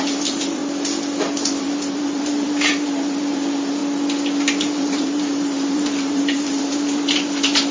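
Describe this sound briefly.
A metal spoon mixing thick gram-flour batter in a bowl, with scattered clicks and scrapes against the bowl, over a steady low hum.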